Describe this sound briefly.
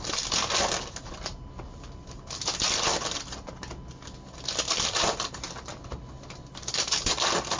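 Trading-card pack wrappers being torn open and crinkled, one pack after another, in about seven separate bursts of crackling. Quieter rustling of cards being handled comes between the bursts.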